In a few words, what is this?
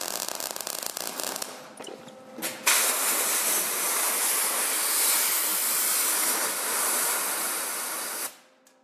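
welder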